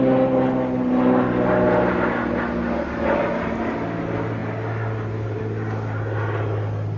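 Airplane flying over, a steady engine drone whose pitch slides slowly down as it passes and fades toward the end.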